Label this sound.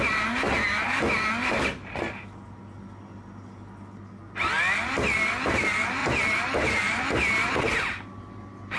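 robot motor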